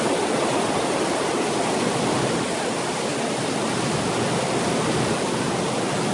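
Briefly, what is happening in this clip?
Heavy rain pouring onto the sea surface, a steady dense hiss that holds even throughout.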